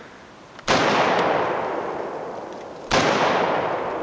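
Two shots from an AK-pattern rifle, about two seconds apart, each followed by a long echo dying away.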